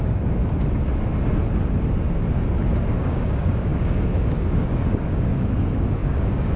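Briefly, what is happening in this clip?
Wind buffeting an action camera mounted on the outside of a Ford Bronco Wildtrak's hood as it drives along a dirt track, over the steady running of the SUV and its tyres on dirt; a few faint ticks.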